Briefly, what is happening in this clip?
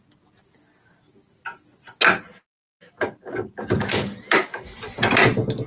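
Wooden tama bobbins clacking and knocking against each other and the wooden rails of a takadai braiding stand as threads are passed over and under. The knocks come in irregular clusters.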